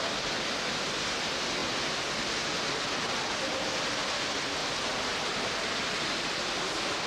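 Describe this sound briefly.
Steady, even hiss with no distinct events, typical of an old camcorder's tape and microphone noise.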